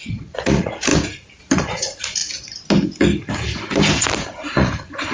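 A plastic 3x3 Rubik's cube clicking and clacking as it is turned and handled in the hands: about a dozen irregular sharp clicks and knocks.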